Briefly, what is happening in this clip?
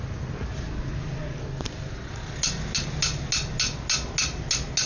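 Hammer knocking slag off a fresh stick-weld bead on thin steel box section.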